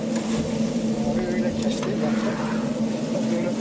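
Background voices over a steady low hum.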